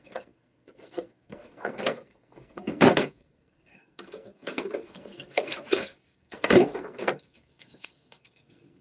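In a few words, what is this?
wire cage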